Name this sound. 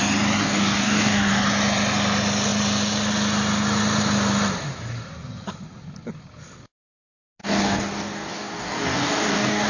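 SUV engine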